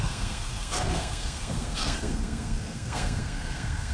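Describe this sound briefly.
Class 52 steam locomotive pulling away from a stand on a slight upgrade.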